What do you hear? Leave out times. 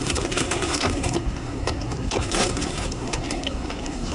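Side cutters snipping zip ties off an e-bike's packaging.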